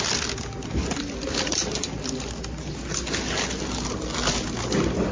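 Irregular rustling and crinkling of clothes and plastic hangers being handled on a store rack, with a sharp click a little under one and a half seconds in.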